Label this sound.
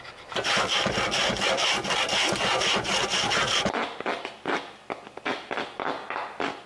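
wood working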